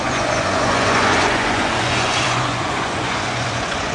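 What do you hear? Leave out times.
Police vans driving slowly past one after another on a muddy dirt track, engines running and tyres rolling.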